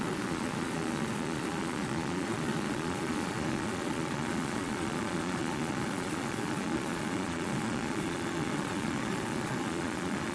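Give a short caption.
Fast floodwater rushing steadily over a flooded low-water road crossing and spilling off its downstream edge.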